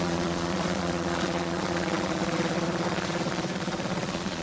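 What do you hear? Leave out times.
UH-60 Black Hawk helicopter hovering low over water to fill a slung firefighting water bucket, its rotors and twin turbine engines running loud and steady.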